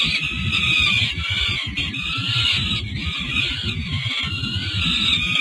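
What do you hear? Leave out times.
Peregrine falcon young wailing in continuous, high food-begging calls while being fed, over a low rumble.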